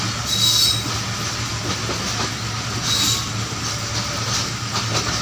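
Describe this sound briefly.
Passenger train pulling out of a station, heard from inside a coach at an open window: the steady rumble of the carriage with wheels clicking over rail joints, and several short, high-pitched wheel squeals.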